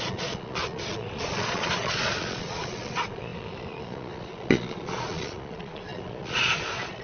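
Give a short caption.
About a dozen irregular hissing bursts of air blown into an open desktop PC case from a rubber squeeze-bulb blower and an aerosol spray can, cleaning dust off the components.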